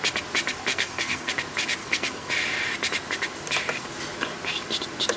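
Rapid, irregular clicks and scratching close to the microphone, several a second, with a longer scratchy stretch a little before halfway.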